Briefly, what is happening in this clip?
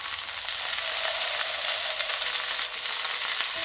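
A knife chops leafy greens on a cutting board in quick strokes.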